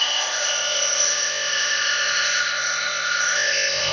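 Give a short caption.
Radio-controlled model helicopter in flight, its nitro engine and rotors giving a steady high whine.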